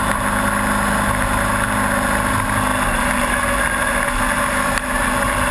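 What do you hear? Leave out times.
MTD riding lawn mower's engine running loud and close while the mower drives along a rough dirt trail.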